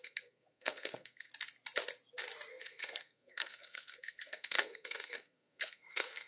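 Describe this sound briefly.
Plastic 3x3 Rubik's cube being turned layer after layer through a sequence of moves: faint, irregular plastic clicks and scrapes as the faces rotate.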